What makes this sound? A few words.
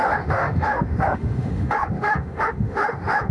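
dog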